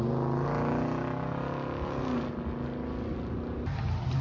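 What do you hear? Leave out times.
Dodge muscle cars, a Challenger and a widebody Charger, accelerating hard past one after another, their engine notes rising as they pull away. Several passes are cut together, with abrupt breaks between them.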